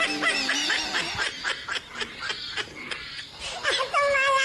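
Large boar squealing: several high, wavering squeals at the start and one longer, steady squeal near the end, with sharp clicks in between.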